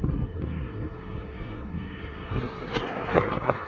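Ocean surf washing and splashing around a camera held at the water's surface as a small breaking wave passes, with a burst of sharper splashes about two and a half seconds in.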